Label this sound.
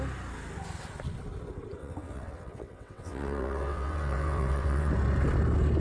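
vehicle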